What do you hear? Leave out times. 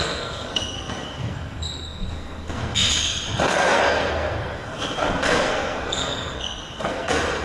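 A racketball rally.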